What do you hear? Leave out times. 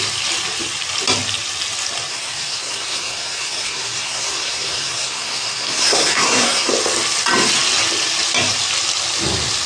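Potato slices and tomato sizzling in hot oil in a metal pot.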